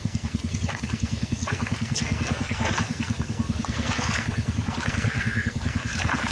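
A low engine chugging steadily with a fast, even beat, over light splashing of water as someone wades and gropes through shallow muddy water.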